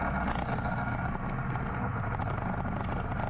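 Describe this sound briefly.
Motorcycle engine running continuously and loudly, a steady low drone with no breaks.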